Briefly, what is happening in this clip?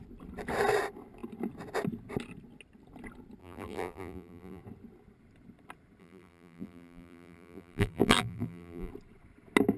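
Irregular knocks, scrapes and rubbing of a speargun being handled and reloaded underwater, its shaft and rubber bands worked by hand, picked up by the camera mounted on the gun. Water swishes in between.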